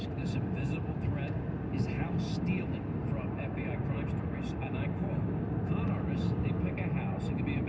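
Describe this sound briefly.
Steady road and engine noise inside a car cruising on a highway, with many faint short clicks.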